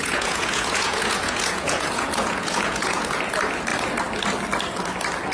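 Audience applauding: many hands clapping in a dense patter that starts suddenly and carries on throughout.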